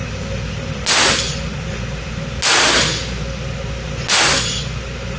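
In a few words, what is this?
clap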